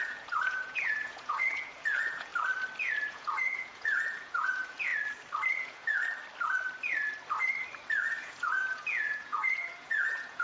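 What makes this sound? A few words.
straw-headed bulbul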